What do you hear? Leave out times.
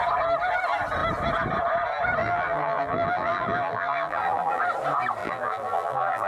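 Huge flocks of snow geese calling overhead: a continuous din of many overlapping high, nasal honks from hundreds of birds at once.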